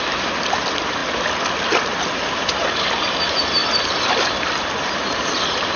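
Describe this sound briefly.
Steady rushing of a flowing river, with short high chirps now and then and a few faint clicks.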